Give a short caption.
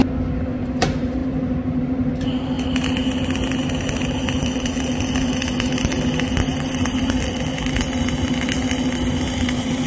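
Flux-cored arc welding with CO2 shielding.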